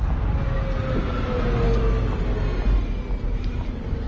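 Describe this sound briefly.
City road traffic with a bus running close by: a steady low engine rumble and a faint whine that rises and falls in pitch.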